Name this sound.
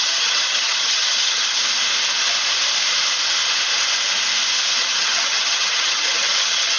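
steam locomotive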